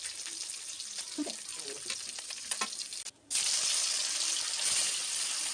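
Fish steaks frying in oil in a metal kadai, a steady sizzle, with a few light clicks and scrapes of a metal spatula against the pan in the first half. The sound cuts out briefly a little over three seconds in, then the sizzling comes back louder.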